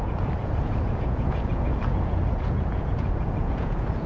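Steady low outdoor rumble of wind on the microphone and distant city traffic, with faint scattered ticks.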